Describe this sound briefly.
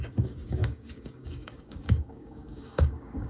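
Snoop Slimes' Froggy Freeze Sorbet slime being stretched, folded and pressed by hand, making a dense, irregular run of small sticky crackles and pops over a soft low squishing.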